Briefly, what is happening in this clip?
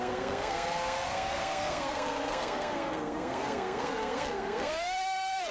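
The motors and propellers of a small FPV racing quad (Cobra 2204 2300KV brushless motors) whining. The pitch wavers lower with each throttle change.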